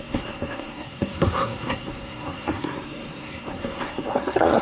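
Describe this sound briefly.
Plastic clicks and knocks as a Honda S2000's front bumper cover is pushed into place by hand.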